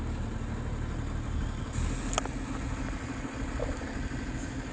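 Steady low mechanical rumble with one sharp click about two and a half seconds in; it cuts off abruptly at the very end.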